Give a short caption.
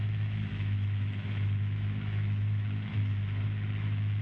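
Massey Ferguson 6290 tractor's six-cylinder diesel working hard at steady high revs, pulling a Pottinger Mex VI trailed forage harvester whose pick-up, chopper and blower whirr as it lifts and chops grass for silage. The pitch holds steady with no revving changes.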